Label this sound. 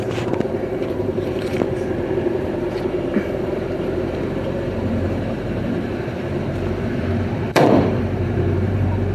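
balloon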